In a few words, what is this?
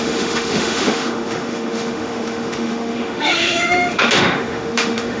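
cat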